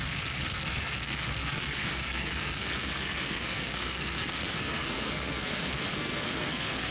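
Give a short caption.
Wind rushing over an action camera mounted on the outside of a BMW 1M at track speed, mixed with tyre noise.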